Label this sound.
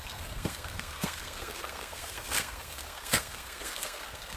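footsteps in snow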